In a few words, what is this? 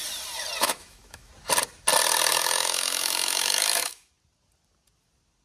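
power drill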